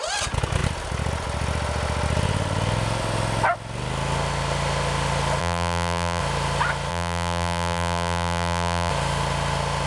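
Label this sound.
trencher engine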